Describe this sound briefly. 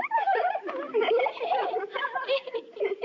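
High-pitched voices laughing and giggling in a continuous stream, without clear words.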